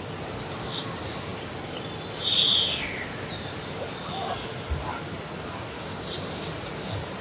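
Insects, crickets, droning on one steady high pitch, with short high chirps breaking in a few times, one of them sliding downward.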